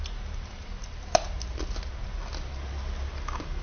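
Scattered clicks and smacks from eating a lollipop and handling its plastic wrapper close to the microphone, with one sharp click about a third of the way in, over a steady low hum.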